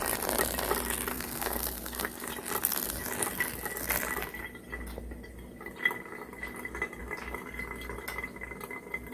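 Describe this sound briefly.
A thin stream of water poured onto coffee grounds in a paper pour-over filter, a soft steady trickle and splash.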